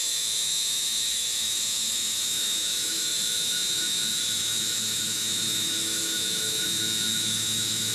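CNC vertical machining center's spindle and 12 mm end mill roughing a pocket in hardened C45 steel (42 HRC): a steady, loud, high whine with several lower tones under it. A further tone joins about two and a half seconds in and a low hum a couple of seconds later.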